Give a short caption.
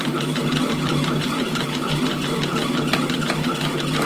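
Litton F glass lathe running, its motor and drive giving a steady hum with fast, fine clicking as the chucks spin.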